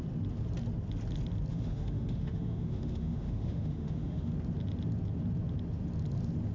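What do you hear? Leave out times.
Opel Astra Coupé being driven along a snow-covered road, heard from inside the cabin. Engine and road noise make a steady low drone, with an uneven hiss from the tyres rising and falling over it.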